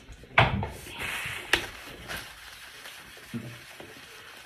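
A small dry-erase whiteboard handled and wiped clean with a tissue: a knock about half a second in, a short rubbing hiss, then a sharp tap, with a soft thud later.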